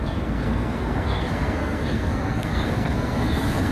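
Outdoor background noise: a steady low rumble with a few faint high chirps.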